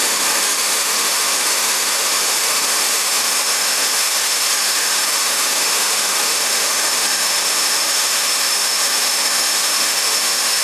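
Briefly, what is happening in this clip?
Fairchild J44 turbojet engine running at a steady speed: a loud rush of jet noise with a steady high-pitched whine over it.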